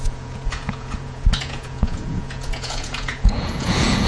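Computer keyboard typing: scattered, irregular key clicks over a low steady hum.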